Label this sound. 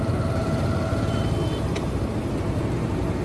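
motorcycle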